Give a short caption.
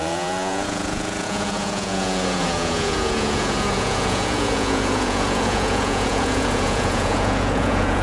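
The two-stroke pony starter engine of a 1984 Soviet T-40 tractor runs loudly, its pitch wavering and sagging as it cranks the tractor's air-cooled diesel.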